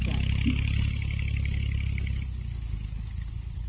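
A steady low engine hum runs throughout. For the first two and a half seconds it is joined by a faint rustling of a dry thorny branch being dragged through rice stubble.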